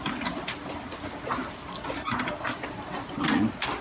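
A cloth rustling as gloved hands spread it under an inkjet printer's front and handle the printer's plastic, with scattered light clicks and scrapes. There are two louder knocks, about two seconds in and about three and a half seconds in, the second the loudest.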